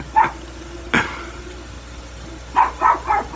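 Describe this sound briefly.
A dog barking in short separate barks.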